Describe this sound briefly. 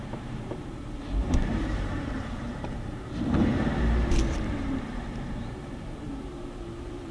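2010 Jeep Wrangler JK's 3.8-litre V6 idling steadily on new spark plugs, running smoothly with no misfire.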